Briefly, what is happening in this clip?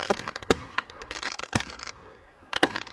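Joker Fireworks JFC 30-36/08 consumer firework battery firing a rapid sequence of shots.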